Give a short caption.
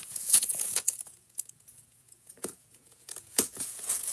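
A box being opened by hand.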